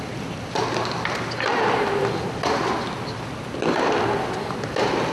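Tennis rally: a ball struck by racket strings, five sharp hits about a second apart, starting with the serve, each echoing briefly in an indoor hall.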